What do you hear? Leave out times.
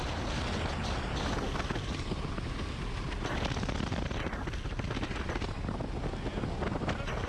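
Loud, steady wind buffeting the microphone on a boat running at speed over the water.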